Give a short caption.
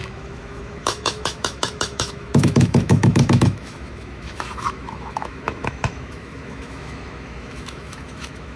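Crinkling plastic wrapper and a hard plastic toy capsule being handled.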